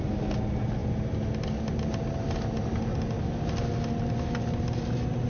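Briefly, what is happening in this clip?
Bus engine and road noise while the bus is driving: a steady low drone whose pitch drifts slowly up and down, with scattered rattles and knocks.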